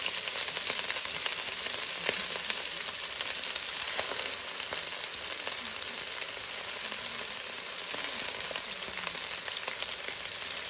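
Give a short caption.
Raw chicken pieces going into hot oil with browned ginger and onion in a stainless steel pot.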